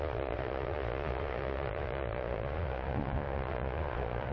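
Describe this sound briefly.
Boeing 747-8 freighter's four GEnx jet engines running on the landing roll, a deep rumble throughout.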